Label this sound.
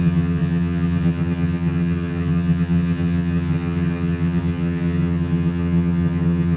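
cyclekart engine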